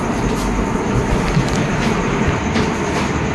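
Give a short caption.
Handling noises from a split air conditioner's indoor unit being unpacked.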